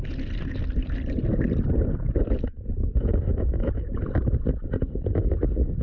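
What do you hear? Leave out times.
Turbulent water sloshing and gurgling, dense with small clicks and knocks.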